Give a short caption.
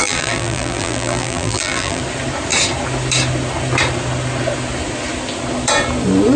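A metal spatula stirring ground meat and frozen vegetables in a skillet, with irregular sharp scrapes and taps against the pan over a low sizzle.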